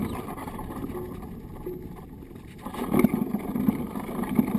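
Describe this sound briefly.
Mountain bike rolling over a dirt trail.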